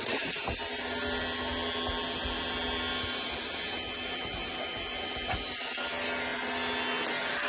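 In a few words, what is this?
heat gun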